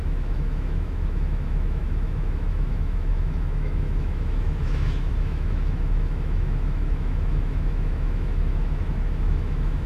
sound of the bridge on the +15 walkway Calgary
Alberta, Canada